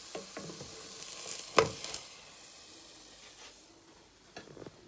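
Food sizzling in a non-stick frying pan as a wooden spatula lifts it out. There is one sharp clack of the spatula against the pan a little under two seconds in, then the sizzle fades and a few light taps follow.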